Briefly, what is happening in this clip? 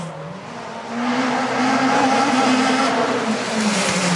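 Competition cars taking a coned slalom course one after another, each engine revving up and dropping back between the gates, with tyres squealing.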